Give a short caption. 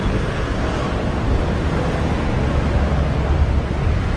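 Steady low rumble of city street ambience.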